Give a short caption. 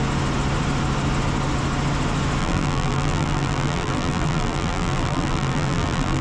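Helicopter in flight: steady rotor and engine noise with a strong low hum, unchanging throughout.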